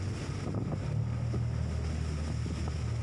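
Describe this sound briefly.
Boat engine running steadily, with wind buffeting the microphone, and a few faint thumps of distant fireworks.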